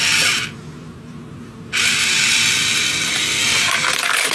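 A battery-powered cat coin bank toy's small geared motor whirring in two spells as it lifts its lid and swings the cat paw out to grab a coin. A quick run of clicks and clacks follows near the end as the mechanism snaps back.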